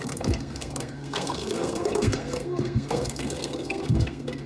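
Thick tomato pasta sauce pouring from a large upturned jar into a stainless steel stockpot, glugging out in irregular wet plops, the loudest about four seconds in.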